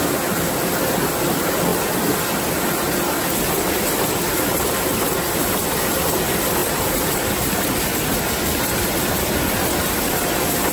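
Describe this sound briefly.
Hollow-pin production machines running in a factory: presses stamping and forming metal strip, making a loud, dense, steady clatter with no let-up.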